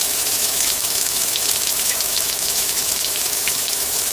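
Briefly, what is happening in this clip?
Steady rain falling.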